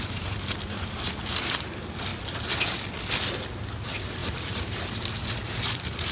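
A small knife slicing and scraping inside a squash vine's split stem, a scattered string of short crackling, tearing sounds from the fibrous plant tissue as the stem is cut open to dig out a squash vine borer larva.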